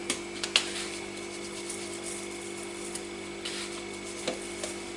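Steady hum of a GM electric pressure cooker running on its browning setting, with a few faint clicks and a soft brief patter as salt is sprinkled over raw meat in the pot.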